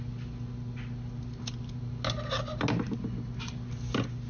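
A few sharp snips of scissors cutting sticker paper, about two seconds in and again near the end, with light paper handling and a steady low electrical hum underneath.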